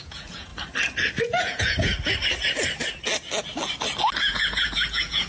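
Laughter: a quick run of short, repeated laugh pulses, louder from about one and a half seconds in. A single sharp click comes near the start.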